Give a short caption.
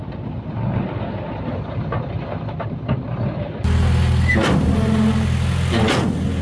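Heavy diesel earthmoving machinery (a Komatsu bulldozer and a 5-ton dump truck) running under work, with frequent sharp knocks and clanks.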